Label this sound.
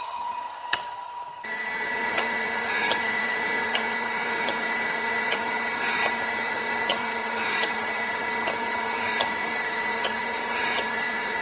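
surface grinder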